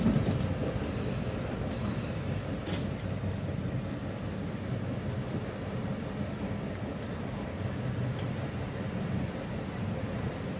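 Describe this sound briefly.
Commuter train cab car running along the track, heard from inside the cab: a steady rumble of wheels on rails.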